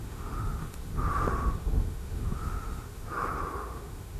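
A person breathing slowly close to the microphone: two in-and-out breaths, each about half a second, the second half of each pair stronger.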